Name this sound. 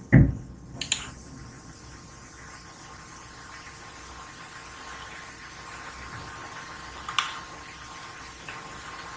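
computer clicks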